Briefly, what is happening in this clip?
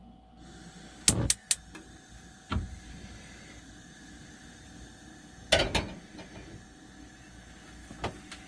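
A burner on a gas hob turned on: gas starts hissing.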